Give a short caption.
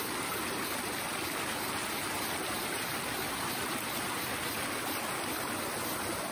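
A small rocky creek running over a low cascade.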